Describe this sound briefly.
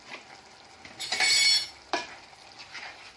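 Masala cooking in a nonstick pot with a faint, steady sizzle.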